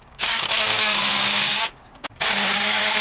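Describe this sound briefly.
Power drill running in four runs with short pauses between, a steady motor whine, driving out the screws so the old window flashing can come off.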